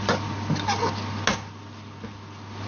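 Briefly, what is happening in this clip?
A metal spoon stirring chicken pieces in a metal pan.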